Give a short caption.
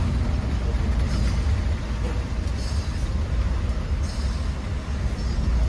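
Cabin noise inside a moving intercity bus on a wet road: a steady deep rumble of engine and tyres, with the hiss of rain and road spray over it.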